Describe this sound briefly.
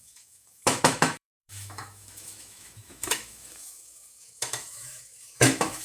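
Wooden spoon stirring taco filling in a non-stick frying pan: irregular sharp knocks and scrapes of the spoon against the pan.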